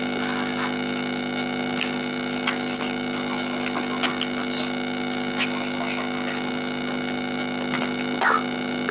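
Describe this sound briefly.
Steady electrical mains hum, with scattered light clicks and clacks of plastic building blocks being pressed together and set down on the table.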